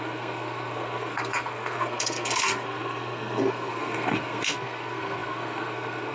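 Handling of a metal pan and air fryer basket: a series of short clicks and knocks about one to four and a half seconds in, the loudest a scraping clatter about two and a half seconds in, over a steady low hum.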